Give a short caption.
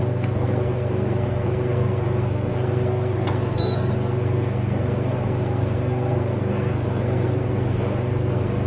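Steady low machine hum in a kitchen.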